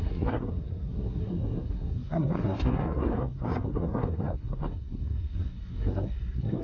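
Wind buffeting the camera microphone: a loud, continuous low rumble with irregular gusts.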